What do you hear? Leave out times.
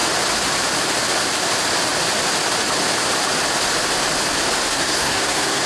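Loud, steady rush of flowing stream water, with no breaks or separate knocks standing out.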